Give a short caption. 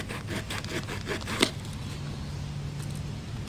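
A small folding saw cutting a stop cut into a thumb-thick green stick.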